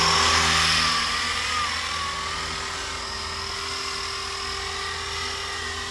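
Blade Eclipse 360 electric RC helicopter flying past, a steady whine of its motor and rotors with a wavering pitch. It grows quieter about one and a half seconds in as it moves away.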